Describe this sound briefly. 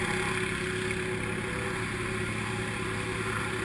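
Plate compactor running steadily as it compacts a layer of the gravel footpath base: a continuous, even engine drone with a low hum.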